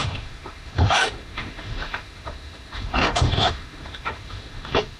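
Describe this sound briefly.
Spaghetti server stirring and tossing spaghetti in a frying pan, with irregular scrapes and knocks of the utensil against the pan.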